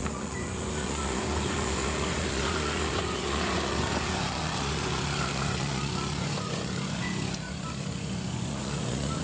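Motorcycle engines running steadily while riding over a rough gravel road, with road noise under the engine tone.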